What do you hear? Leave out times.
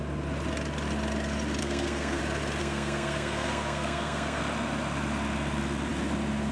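ASV RC-85 Posi-Track compact track loader's diesel engine running.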